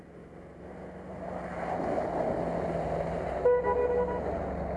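Land Rover Discovery's engine running hard as the 4x4 approaches and passes close, its tyres churning through mud; the sound swells, then fades as it drives away. About three and a half seconds in, a short horn toot sounds as it goes by.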